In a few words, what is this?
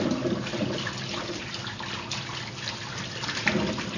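running water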